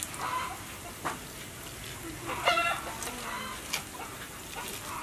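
Poultry clucking in a few short, separate calls, with faint clicks between them.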